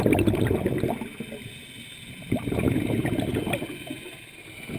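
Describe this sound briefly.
Scuba diver breathing through a regulator underwater, heard through the camera housing.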